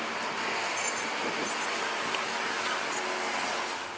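Steady rushing noise of small prototype cars driving on a race track.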